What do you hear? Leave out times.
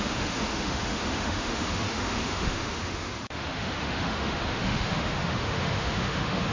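Waterfall pouring down a rocky gully into a plunge pool: a steady, loud rush of falling water.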